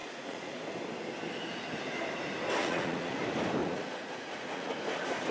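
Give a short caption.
Double-stack intermodal container cars of a long freight train rolling past: steady wheel rumble and clatter over the rail joints, with faint high wheel squeal at times.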